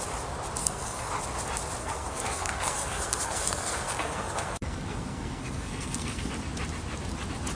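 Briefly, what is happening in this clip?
An Alaskan Malamute panting.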